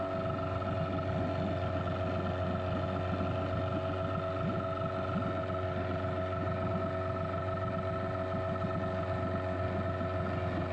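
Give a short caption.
Yamaha 6 hp two-stroke outboard motor running steadily with its lower leg in a drum of water, a constant even engine note that holds for the whole stretch.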